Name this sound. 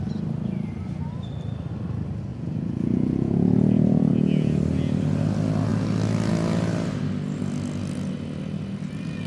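vehicle engine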